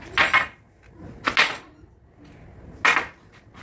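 A stick knocking against a hard surface: three sharp knocks at uneven intervals, the last about three seconds in.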